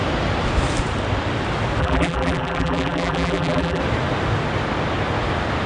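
Steady rush of ocean surf breaking along a rocky shore, mixed with wind buffeting the microphone.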